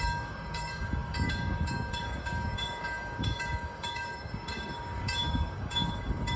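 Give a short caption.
LME KLD-4315 mechanical level-crossing bell ringing in steady, rapid, even strokes, warning that a train is due.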